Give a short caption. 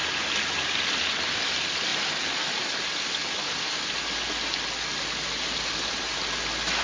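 Steady rushing and pattering of water: pipe outlets pouring into shallow tanks crowded with hybrid magur catfish fry, the fish splashing at the surface as they feed.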